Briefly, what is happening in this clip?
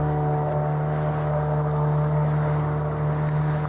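Small boat's motor running loud and steady with water rushing along the hull.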